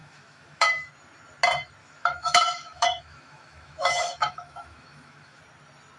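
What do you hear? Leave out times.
Nonstick frying pan clinking and knocking against the stove's burner grate as it is handled and tilted to spread the heating oil.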